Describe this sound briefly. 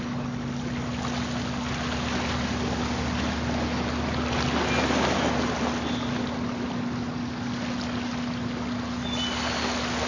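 Boat motor running at a steady cruising hum, with water rushing and splashing along the hull as the boat moves through calm water.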